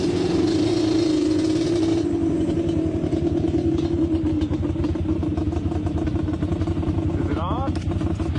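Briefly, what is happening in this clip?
Yamaha Banshee two-stroke parallel-twin engine running at a fairly steady pitch under way.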